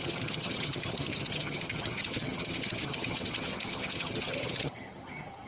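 Water running and splashing from an outdoor tap, a steady hiss that cuts off suddenly about four and a half seconds in.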